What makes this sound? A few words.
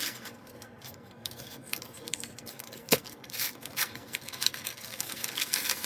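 packing paper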